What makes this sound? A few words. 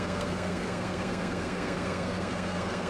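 boat engine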